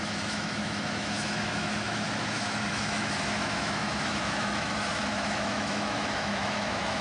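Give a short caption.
Freight train approaching.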